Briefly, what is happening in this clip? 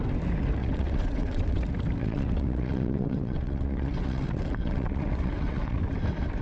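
Wind rushing over the microphone and tyre noise on hard-packed dirt as a Specialized Levo electric mountain bike rolls along singletrack, a steady drone throughout.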